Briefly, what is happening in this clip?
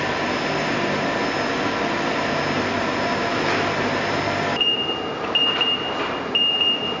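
Steady hum of heat-treatment furnace plant machinery with several steady tones.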